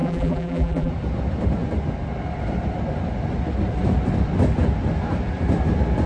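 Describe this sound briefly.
Kintetsu 1620 series electric train running at speed: steady rolling noise of wheels on rail.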